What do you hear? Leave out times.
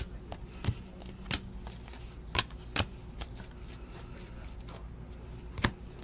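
Basketball trading cards being flipped through by hand: a dozen or so sharp card snaps at irregular intervals.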